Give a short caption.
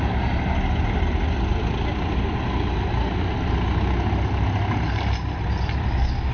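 Swaraj tractor diesel engine running steadily under load, hauling a trailer that had been stuck in deep sand.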